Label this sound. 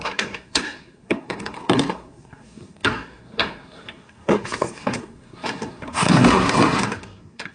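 impact wrench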